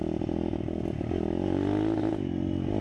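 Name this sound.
motorcycle engine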